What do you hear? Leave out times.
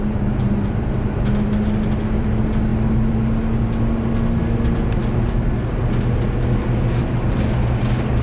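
Bus driving along a road, heard from on board.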